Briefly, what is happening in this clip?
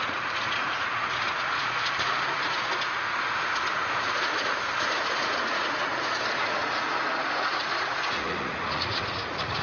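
Snowplow dump truck pushing snow with its front blade.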